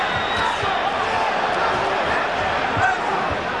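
Boxing arena crowd: a steady din of shouting voices, with a few thuds of punches landing.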